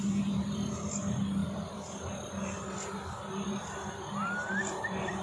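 A single short rising whistled call about four seconds in, followed by two brief high chirps, over a steady low hum and faint high ticking.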